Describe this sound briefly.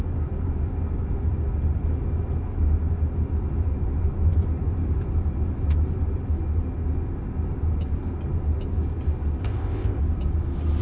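Steady low road and tyre rumble inside the cabin of a Waymo Jaguar I-PACE electric car driving along.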